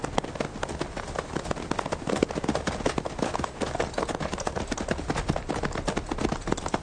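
Hoofbeats of several galloping horses: a fast, dense, uneven clatter that keeps up without a break.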